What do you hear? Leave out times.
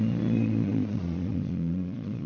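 A motor vehicle's engine running, its pitch rising and falling slightly as it revs.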